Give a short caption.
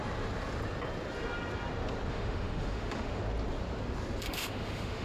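Steady low rumble of idling vehicle engines and curbside traffic, with a few sharp clicks scattered through it.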